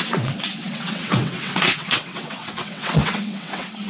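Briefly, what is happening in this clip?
A freshly landed trout flopping on the bare ice: a run of irregular short slaps and taps, with one sharp, loud knock late on.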